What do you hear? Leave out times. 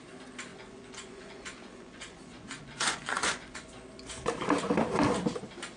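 Light metallic clicks and taps of brass clock-movement parts being handled as the movement's front plate is lifted off and set aside.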